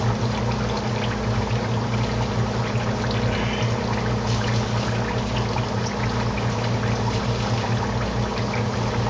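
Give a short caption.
Potato chunks frying in hot oil in a skillet: a steady sizzle with fine crackling, over a steady low hum.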